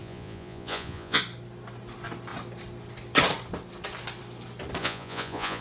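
Packaging being handled: yellow tape peeled off a cardboard-wrapped stack of bagged comic books, with plastic comic bags and cardboard rustling and crinkling, and two sharper clacks about one and three seconds in. A faint steady hum lies underneath.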